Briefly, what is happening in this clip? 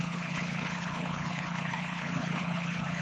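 Engine-driven power sprayer running steadily while its spray jet hisses as it shoots up into areca palm crowns.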